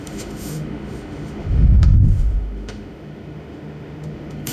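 A low, dull thud about one and a half seconds in as the plastic desk fan is set down on the table. It is followed by a few light clicks and rustles of a USB cable being handled.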